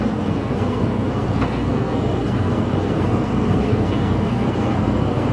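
Steady hum and rush of a reef tank's circulation pumps and moving water, with a faint splash or two from a hand working in the tank.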